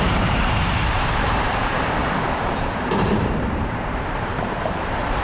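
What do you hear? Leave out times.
Steady wind rush and rumble on the microphone of a moving bicycle.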